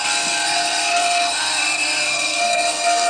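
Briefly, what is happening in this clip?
Bowl gouge cutting the inside of a spinning madrone-and-epoxy-resin bowl on a wood lathe: a continuous scraping hiss, with steady high tones, that breaks off briefly several times as the tool is lifted from the work.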